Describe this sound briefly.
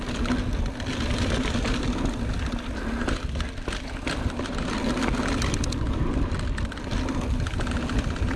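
Mountain bike rolling fast along a dirt singletrack: a steady run of tyre noise on dirt and leaves, with frequent small clicks and rattles from the bike over roots and rocks, and wind rumbling on the camera microphone.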